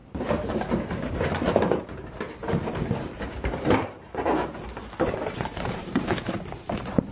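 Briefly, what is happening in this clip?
White cardboard boxes being handled and set down on a table.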